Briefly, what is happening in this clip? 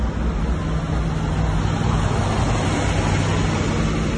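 Canvas-covered military trucks driving past in a column: steady diesel engine and tyre noise.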